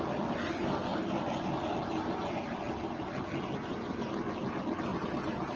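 Small handheld butane torch hissing steadily as it is passed over wet acrylic paint, with a faint steady hum underneath. The torch is running low on gas.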